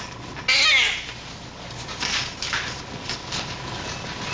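Premature newborn baby crying: one loud wail about a second in, then fainter, shorter cries.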